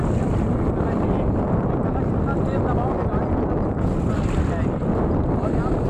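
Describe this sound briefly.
Wind buffeting the microphone in a loud, steady rumble, with sea waves washing on the beach behind it.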